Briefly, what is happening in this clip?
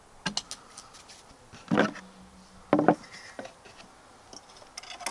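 Metal camp cutlery and a metal plate clinking and knocking on a wooden camp table, with a wooden tabletop panel lifted and set down.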